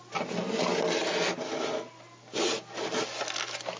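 Handling noise from the recording phone or camera: two spells of rubbing and scraping, with a sharp knock about a second in.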